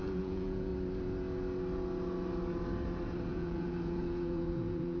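Sport motorcycle engine running at a steady cruising speed on the highway, its pitch holding level, over a low rumble of wind and road noise on the bike-mounted microphone.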